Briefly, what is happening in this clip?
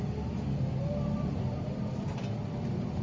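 MAN 18.280 city bus under way at road speed.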